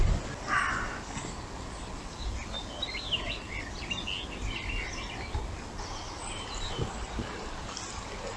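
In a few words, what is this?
bird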